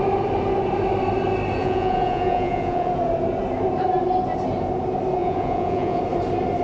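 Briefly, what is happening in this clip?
Dubai Metro train running on its track, heard from inside the car: a steady rumble of wheels on rail under a humming whine that drifts slightly in pitch.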